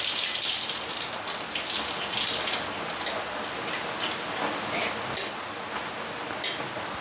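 Whole spices (radhuni seeds, a dried red chilli and a bay leaf) sizzling in hot ghee and oil in a metal kadai, the tempering (phoron) stage of cooking, with scattered crackles and pops. A spatula stirs through the spices.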